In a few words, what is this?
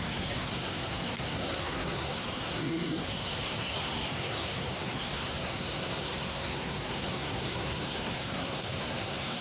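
ambience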